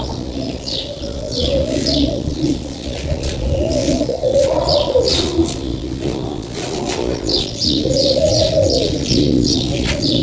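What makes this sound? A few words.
birds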